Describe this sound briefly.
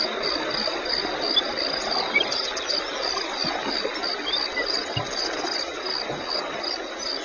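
Insects chirping in a steady chorus: a rapid, even pulse of high chirps over a continuous high buzz, with a soft background hiss.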